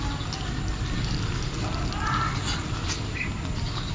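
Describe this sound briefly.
Muscovy ducks pecking grain from a hand and a tiled floor: scattered soft taps and clicks of their bills, irregular and light.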